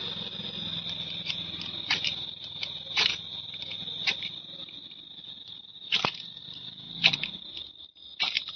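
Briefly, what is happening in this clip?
Ferro rod (flint rod) struck with a metal striker to throw sparks onto paper and dry-leaf tinder. It gives about a dozen short, sharp scrapes at irregular intervals.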